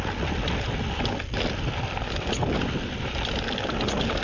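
Wind buffeting the rider's camera microphone over the rumble and rattle of a 27.5-inch Specialized Stumpjumper mountain bike rolling fast down a rocky dirt trail, with scattered sharp clicks from stones and the bike.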